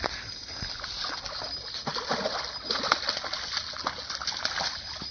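A hooked carp splashing in the shallows at the river's edge as it is reeled in, in irregular splashes.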